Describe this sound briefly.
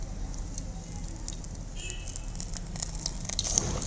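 Battered potato pakoras deep-frying in hot oil in a kadai: a steady sizzle with many small crackles.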